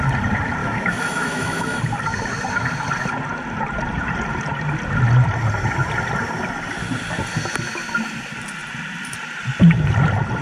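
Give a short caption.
Scuba diver breathing through a regulator underwater: a hissing inhale.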